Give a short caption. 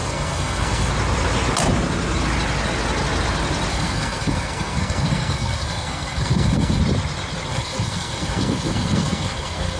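Steady low rumble of an idling vehicle engine.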